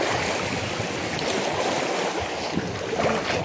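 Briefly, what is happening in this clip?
Small waves washing and lapping over rocks at the water's edge, with a few faint clicks.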